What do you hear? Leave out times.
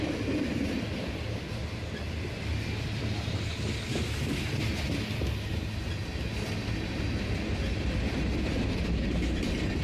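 Mixed freight train cars rolling past close by: a steady rumble of steel wheels on rail with the clickety-clack of wheels over rail joints.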